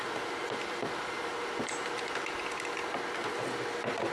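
Stick welder cables and electrode holder being handled on a wooden table: scattered light clicks and knocks, a run of small ticks in the middle and the loudest knocks about four seconds in, over a faint steady hum.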